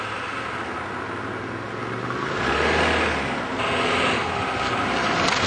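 A car driving on a road: engine and tyre noise, which grows louder about halfway through as the car passes close.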